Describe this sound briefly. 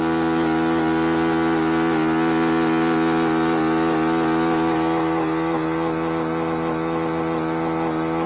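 Yamaha R15 V2's single-cylinder engine held at high, steady revs for a burnout, loud throughout.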